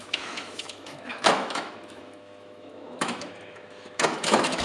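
Old Bally pinball machine in play, giving irregular mechanical clacks and rattles from its flippers and bumpers, with a dog's paws scrabbling on the playfield glass. A sharp clack comes about a second in, then a quieter moment, then a quick run of clacks near the end.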